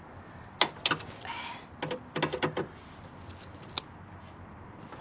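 Hand snips working at a failed rivet on a car's steel bonnet catch: sharp metal clicks and snaps about a second in, a short scrape, a quick run of clicks a little later and one more click near four seconds.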